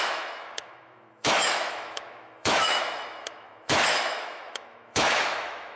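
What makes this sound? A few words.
carbine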